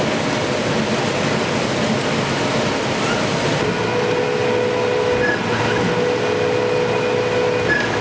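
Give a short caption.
WEIMA WLK15 single-shaft shredder (90 kW) running, its rotor cutting PVB film: a steady, dense grinding noise with a constant hum.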